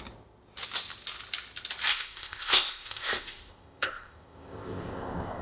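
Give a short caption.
A round metal cookie cutter pressing through rolled cookie dough on parchment paper and being handled: a run of short clicks, scrapes and paper crinkles.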